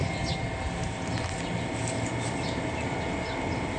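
Small birds chirping in the background, a short falling call every half second or so, over outdoor ambience with soft footsteps.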